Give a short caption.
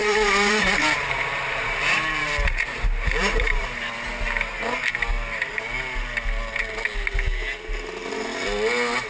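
Two-stroke engine of an 85cc Suzuki motocross bike under hard riding, its revs climbing and dropping again and again with throttle and gear changes, heard close up with hiss over it and a few sharp knocks.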